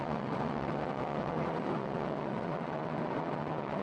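Geminis GE 650 heavy engine lathe running steadily under power with no cut: a constant whir of the geared headstock and its 20 hp main drive motor.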